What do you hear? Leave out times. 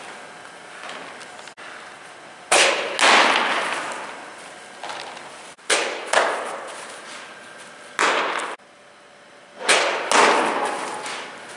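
Baseballs popping into a catcher's mitt during a receiving and throwing drill.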